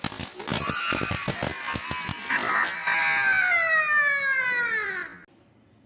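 Diwali fireworks: a ground fountain (anar) sputtering with rapid sharp cracks. Then a long whistle falls steadily in pitch for about two and a half seconds and cuts off abruptly.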